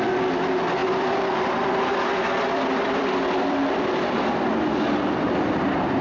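Several racing pickup trucks' engines running hard around the oval together, a steady loud blend of engine notes whose pitches drift slightly up and down as the trucks pass.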